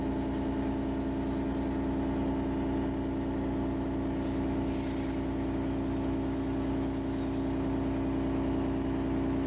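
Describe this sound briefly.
Correa FOX 40 milling machine cutting metal with an end mill, a loud pitched machining hum.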